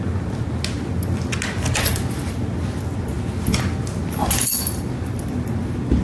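Scattered light clicks and rustles of a Boston terrier and a kitten scuffling on a tile floor, with the metal tag on the dog's collar jingling. One sharp metallic clink just before four and a half seconds in is the loudest sound.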